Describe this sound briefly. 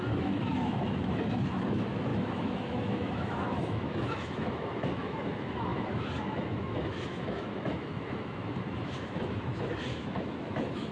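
EMU local train coaches rolling slowly past close by, the wheels clicking over the rail joints.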